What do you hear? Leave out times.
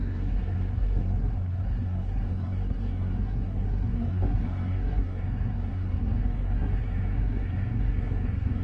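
Engine aboard an outrigger fishing boat running steadily.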